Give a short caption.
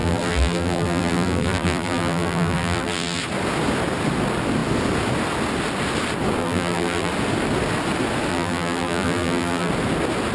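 Steady roar of wind rushing over the camera microphone during tandem skydive freefall.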